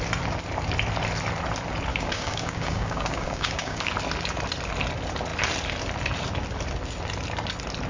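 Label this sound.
frying eggs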